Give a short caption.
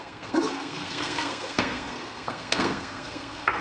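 A toilet flushing.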